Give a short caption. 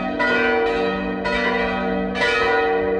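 Full peal of four post-war Oberascher church bells tuned g', b', d'', e'', ringing together in a steady, continuous stream of overlapping strikes. The bells are out of tune with one another.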